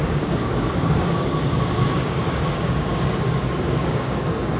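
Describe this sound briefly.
Tokyo Metro 17000 series train pulling into an underground station under braking. Its Hitachi full-SiC MOSFET VVVF inverter whines, the pitch falling slowly as the train slows, over a steady rumble of wheels and motors.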